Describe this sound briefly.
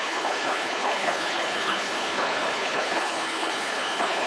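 E3-series and E5-series Shinkansen pulling out of the station together and gathering speed past the platform: steady rolling noise.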